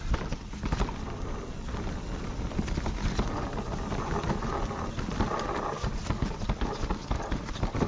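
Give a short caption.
Propain Ekano 2 CF electric mountain bike ridden over a rough, rooty trail: a constant clatter of the bike and its tyres over the ground, full of small knocks, over a heavy low rumble.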